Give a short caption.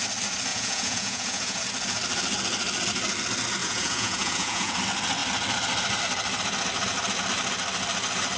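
A Merkur metal construction-set model of a one-cylinder engine running, its gears, shafts, cams and rocker arms making a steady mechanical whirring and clatter.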